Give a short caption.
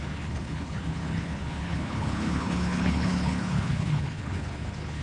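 A road vehicle passing by.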